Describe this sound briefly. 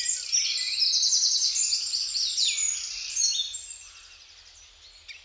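Common redshank calling over and over.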